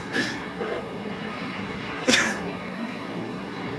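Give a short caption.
Coin-operated hurricane wind booth's blower running, a steady rush of air.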